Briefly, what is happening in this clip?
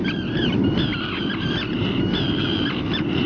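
Wailing, moaning cries that waver and bend in pitch, over a dense low rumble.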